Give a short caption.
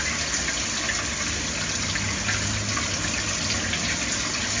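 Shower water running steadily, a constant even hiss of spray.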